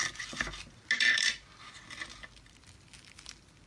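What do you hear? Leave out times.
Crisp, breadcrumb-coated fried pastry cigars crackling and crunching as they are broken open by hand.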